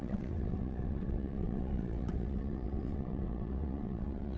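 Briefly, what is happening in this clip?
A 4WD's engine and tyres droning steadily inside the cabin as it crawls over a rocky, nearly dry river crossing, with a few faint knocks.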